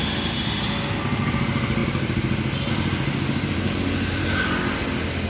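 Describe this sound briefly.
KTM Duke 390's single-cylinder engine idling steadily, louder for a while as the exhaust side comes close.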